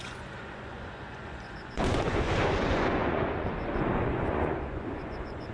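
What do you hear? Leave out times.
Explosive munitions detonating on a firing-range target area.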